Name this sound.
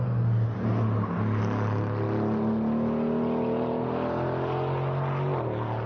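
car engine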